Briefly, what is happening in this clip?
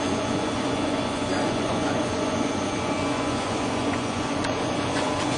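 CGB20 automatic core drill grinding machine running with a steady motor hum.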